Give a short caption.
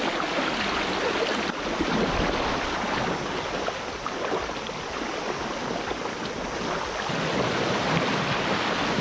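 Fast river current rushing and splashing white around a wading angler's legs, heard close to the water: a steady, loud wash.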